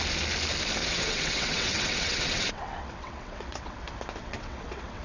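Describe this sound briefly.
Webfoot octopus sizzling and spattering in hot oil in a frying pan.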